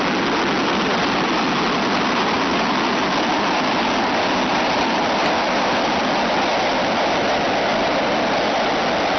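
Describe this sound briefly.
Long March 2C rocket's four-engine first stage firing at ignition and liftoff: a dense, steady rushing roar that starts abruptly and holds unchanged as the rocket climbs.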